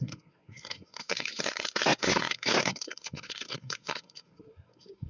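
Foil wrapper of a Panini Crown Royale hockey card pack being torn open and crinkled by hand: a dense run of crackling starts about half a second in and lasts about three seconds, with lighter rustles and taps of handling before and after.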